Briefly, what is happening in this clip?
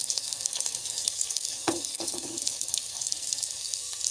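Chopped onions sizzling and crackling as they brown in hot ghee in an earthen clay handi.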